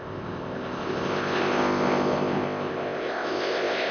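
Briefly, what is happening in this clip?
Ocean surf breaking and washing up over a rocky, pebble-strewn beach on an incoming tide.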